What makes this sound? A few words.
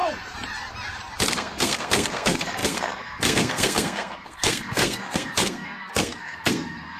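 goose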